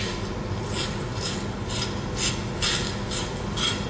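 A carrot being twisted against the stainless steel blade of a handheld spiral slicer, shaving off curls in a series of short rasping scrapes, about two a second.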